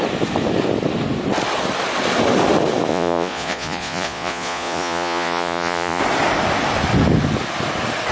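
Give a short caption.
Wind buffeting the microphone over small waves washing up the beach, the noise swelling and easing unevenly.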